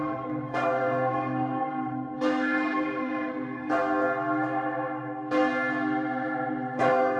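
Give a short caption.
Large bronze church bells swinging and ringing together, heard close up inside the bell tower.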